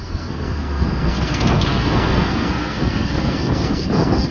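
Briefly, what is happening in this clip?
Wind buffeting a phone's microphone while it moves along a street.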